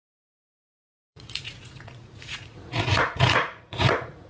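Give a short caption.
Chef's knife chopping a red onion on a wooden cutting board: about a dozen sharp knocks of the blade on the board. They come after a moment of dead silence.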